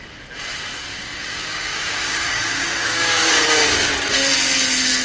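A race car passing at speed: its engine grows louder to a peak about three and a half seconds in, then drops in pitch and fades as it goes by.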